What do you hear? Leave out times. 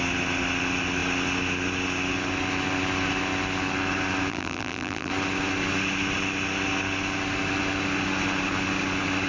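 Gyrocopter's Subaru EA-81 flat-four engine turning a Warp Drive propeller through an NSI reduction gearbox, running steadily at cruise power in flight, with wind rushing past the open seat.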